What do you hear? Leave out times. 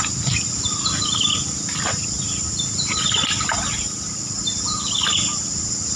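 Steady high-pitched drone of crickets or cicadas, with short chirps now and then. Scattered clicks and rustles of someone stepping through grass and mud.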